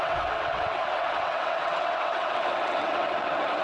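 Steady noise of a large stadium crowd at a football game, an even wash of many voices.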